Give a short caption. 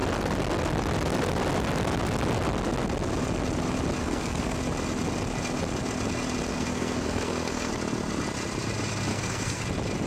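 Mariner amphibious light aircraft landing on water: its propeller engine runs under a loud, steady rush of water against the hull and wind.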